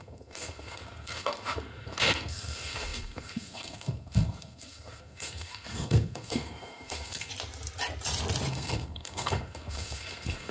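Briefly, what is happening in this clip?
Wood fire crackling in a wood stove as kindling and split logs catch, with irregular small snaps and a few loud pops.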